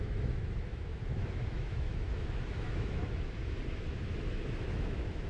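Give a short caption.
Steady wind rushing over the microphone: a continuous low rumble with a hiss above it.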